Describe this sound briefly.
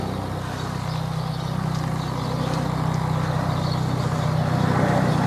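Eurocopter EC135 T2+ helicopter in flight, a steady low rotor and turbine hum that slowly grows louder as it approaches.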